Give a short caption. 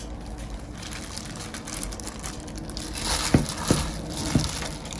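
Disposable plastic glove crinkling and seasoned chives and cucumber rustling as a hand tosses them in a stainless steel bowl and lifts them into a serving dish, with a few light clicks.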